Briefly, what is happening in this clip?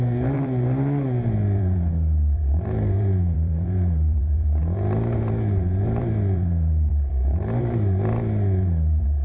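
Honda 250 dirt bike engine revving on a rough trail.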